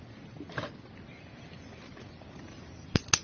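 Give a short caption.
Dry sticks and coconuts knocking on the ground.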